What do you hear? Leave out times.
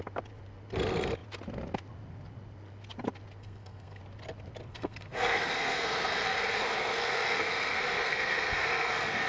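Small machine tool drilling and reaming holes in a metal lathe tool holder.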